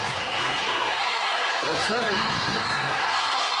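Basketball arena crowd noise, a steady din of many voices, with a single voice calling out about two seconds in.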